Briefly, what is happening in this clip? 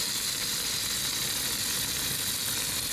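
Vintage Zeyssolff lawn sprinkler running, its water jet giving a steady hiss and spatter.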